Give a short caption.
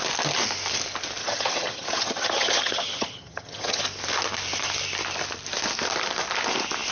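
Plastic packaging crinkling and rustling as a parcel is unwrapped by hand.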